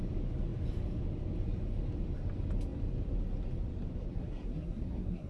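Cabin noise of an Airbus A350-900 taxiing, its Rolls-Royce Trent XWB engines at low taxi power: a steady low rumble, heard from inside the passenger cabin.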